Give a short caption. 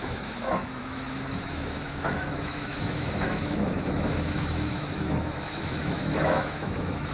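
GWR King class four-cylinder steam locomotive moving slowly, with a rhythmic pulsing hiss of steam from its open cylinder drain cocks and scattered clicks and knocks from the running gear and wheels on the track.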